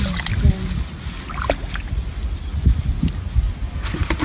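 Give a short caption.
Wind rumbling and buffeting on the microphone, with leaves and branches rustling and a few short sharp snaps.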